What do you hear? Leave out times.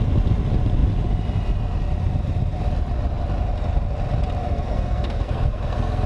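BMW R1200 GS Adventure's boxer-twin engine running at road speed with wind noise on the microphone.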